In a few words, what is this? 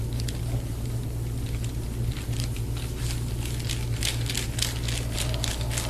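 massage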